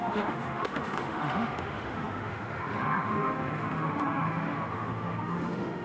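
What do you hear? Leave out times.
A Beriev Be-200 amphibian's twin turbofan engines in a low flypast.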